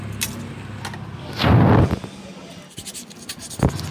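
A utility knife slicing through a polyfoam sheet along a steel ruler: one loud scraping cut about halfway through, lasting about half a second. A sharp click comes just before the end.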